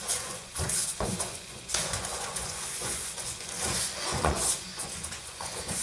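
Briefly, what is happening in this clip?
Light bare-knuckle sparring: bare feet stepping and shuffling on foam mats, and strikes landing on the body, as irregular thuds and slaps.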